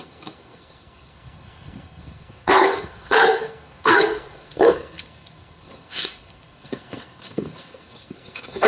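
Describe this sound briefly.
A large mastiff-type dog barking.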